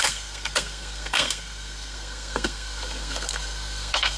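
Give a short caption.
Machete chopping and shaving a wooden stick.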